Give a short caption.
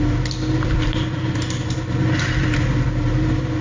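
Computer keyboard and mouse clicks: a few scattered key presses and scroll-wheel clicks, over a steady low hum.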